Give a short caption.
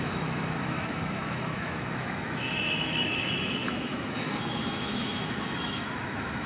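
Steady road traffic noise on a busy city street.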